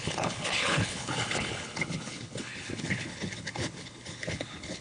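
Irregular plastic clicks and knocks as a pleated cabin air filter is worked up into its housing under the dashboard, loudest in the first second, then fainter scattered tapping.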